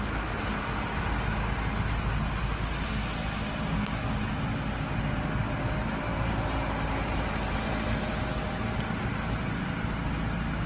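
Ford truck's engine idling steadily with its electrical loads off, held at idle for an alternator output test. One sharp click about four seconds in.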